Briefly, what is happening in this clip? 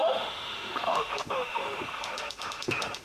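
Quansheng UV-5R Plus handheld's loudspeaker playing a distant amateur operator's voice received on upper sideband on the 20 m band, thin and narrow-sounding over steady hiss. Several sharp clicks break in as the radio's keys are pressed.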